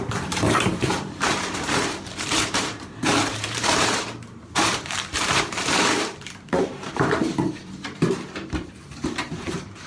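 A parcel box of makeup being opened by hand: irregular crinkling and rustling of the packaging, dying down near the end.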